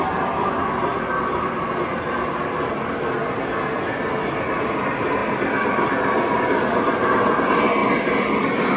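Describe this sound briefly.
O gauge model trains running on three-rail track.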